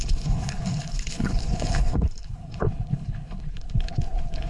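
Underwater recording of water rushing and gurgling around the camera, with a few sharp knocks about one and a half and two and a half seconds in.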